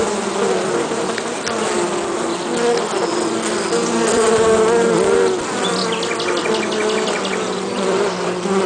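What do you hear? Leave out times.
Honeybees buzzing on the comb: a steady, wavering hum from many wings inside the hive.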